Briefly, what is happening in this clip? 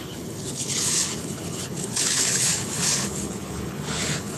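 Dry sand-cement chunks crumbled and snapped apart by hand over loose powder: irregular sharp crunches and crackles over a steady gritty rustle.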